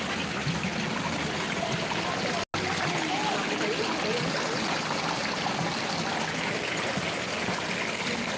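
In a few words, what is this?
running water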